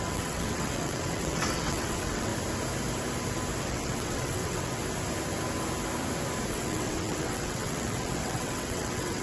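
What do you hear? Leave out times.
Steady, loud hiss and hum of production machinery and air handling on a tobacco factory floor, an even rushing noise with a low rumble and faint steady machine tones underneath.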